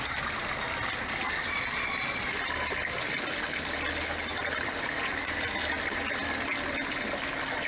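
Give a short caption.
Steady splashing of water pouring from a pipe into a concrete koi tank, with chickens clucking and crowing in the background.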